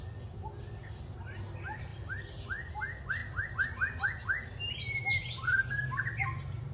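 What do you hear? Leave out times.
Wild birds chirping and calling.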